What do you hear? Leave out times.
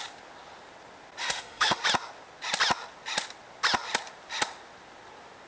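Airsoft guns firing: sharp cracks in single shots and quick doubles and triples, coming irregularly.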